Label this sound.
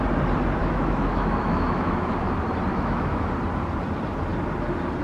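jet airliner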